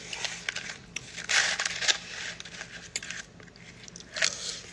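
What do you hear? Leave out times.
Plastic spoon scooping and scraping shaved ice in a plastic cup, with crunching and chewing of the ice.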